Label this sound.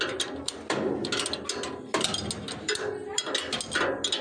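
ratchet wrench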